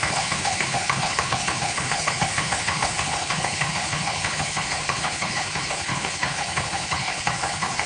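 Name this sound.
model steam engine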